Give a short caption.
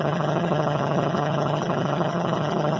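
Jensen model 35 toy steam engine running steadily, belt-driving a small antique butter churn: a fast, even mechanical clatter.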